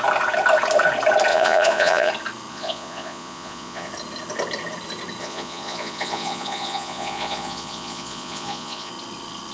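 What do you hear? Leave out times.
3D-printed Archimedes screw turning in a clear tube and lifting water: a quiet steady hum with scattered drips.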